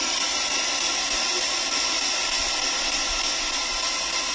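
Steady, loud hiss with faint steady tones running through it and no distinct event.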